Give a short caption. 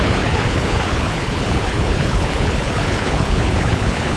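Ocean surf breaking on a sandy beach.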